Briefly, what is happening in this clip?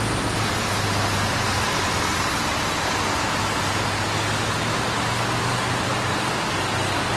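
Steady hum of distant road traffic, an even wash of noise with a low drone underneath.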